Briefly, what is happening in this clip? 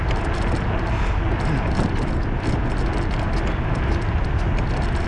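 Steady wind rush on the microphone and tyre noise from an electric bicycle riding along a paved path, with a few faint steady tones running under it.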